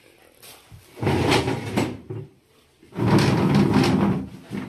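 Two scraping, rustling handling sounds, about a second each, as things are shifted about at a sewing-machine table, with a fainter one near the end.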